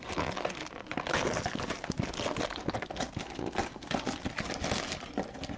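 Plastic shrink wrap crinkling and crackling, with scattered sharper snaps, as hands tear it off and handle a sealed cardboard trading-card box.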